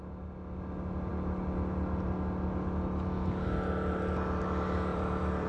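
Small 1250-watt portable generator running smoothly and steadily while powering a window air conditioner, a constant even engine hum without surging.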